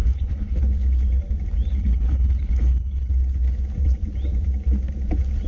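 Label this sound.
footsteps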